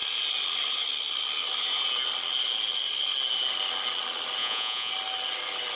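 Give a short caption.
Angle grinder with a cutoff wheel running steadily as it scores and cuts a slot into a 2-inch aluminium tube.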